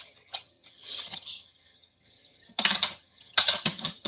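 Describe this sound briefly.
Plastic clicks and rattles from a toy drone's remote controller being handled, as its battery compartment is checked and worked open. There are scattered single clicks.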